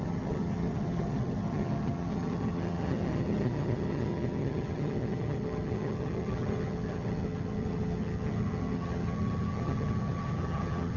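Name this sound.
car engine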